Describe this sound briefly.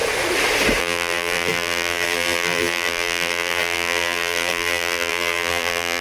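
Water from a column fountain pouring down into a shallow splash pool: a steady, even splashing of falling water.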